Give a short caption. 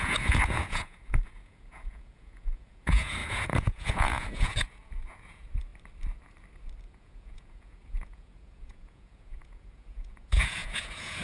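Wind buffeting an action camera's microphone in three gusty bouts, with sharp knocks from the camera being handled and moved.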